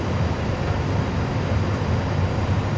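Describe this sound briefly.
Airbus A320 full flight simulator's sound system playing a steady low rumble of aircraft and runway noise during the landing rollout.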